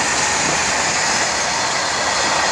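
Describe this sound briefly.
Freight train of open wagons, hauled by two electric locomotives, running past at speed: a loud, steady noise of wheels and wagons on the track.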